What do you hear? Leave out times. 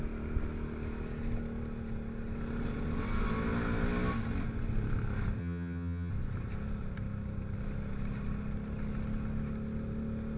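Honda ATV engine running steadily under the rider on a dirt trail.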